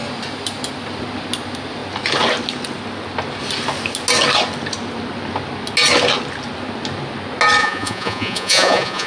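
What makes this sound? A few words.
cooking pan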